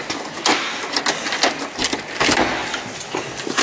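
Lock, latch and handle of a wooden door clicking and knocking as the door is unlocked and pulled open: a string of separate clicks, the sharpest about half a second in.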